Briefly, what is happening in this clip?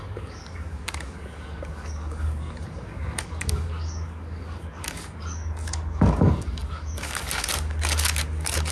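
Silicone spatula spreading batter over parchment paper in a metal baking tray: soft scraping and paper rustling, in patches.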